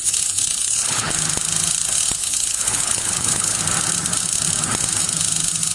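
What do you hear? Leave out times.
MAG (gas metal arc) welding arc running steadily on a vertical-up plate butt joint during the root pass, an even crackling hiss.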